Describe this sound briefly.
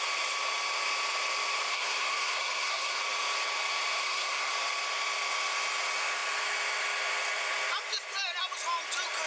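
A steady mechanical whine over a hiss, like a motor running at constant speed. It starts abruptly.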